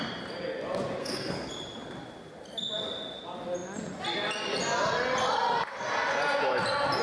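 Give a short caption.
A basketball being dribbled and bouncing on a hardwood gym floor, with short high sneaker squeaks, in a large echoing gym.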